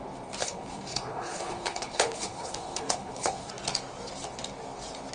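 Magic: The Gathering cards being sorted by hand and laid onto piles on a table: faint, irregular clicks and light slaps of card on card, about one or two a second.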